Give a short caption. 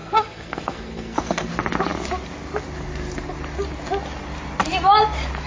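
Voices talking on and off.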